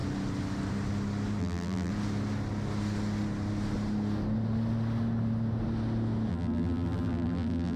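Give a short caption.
Jet ski engine running at speed with a steady drone.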